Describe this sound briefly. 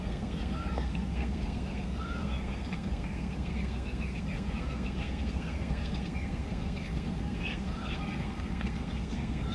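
Several birds calling.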